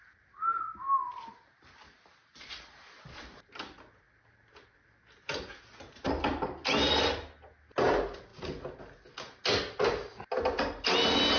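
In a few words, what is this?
cordless drill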